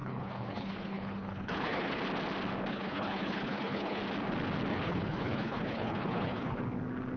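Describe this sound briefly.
Piston fighter aircraft's propeller engine running loudly as it dives in, with a steady drone whose pitch shifts.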